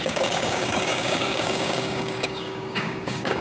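Skateboard clacking hard on asphalt several times in quick succession at a flip-trick attempt, then its wheels rolling and fading away, with a couple of lighter knocks later. A faint steady tone runs underneath from about half a second in.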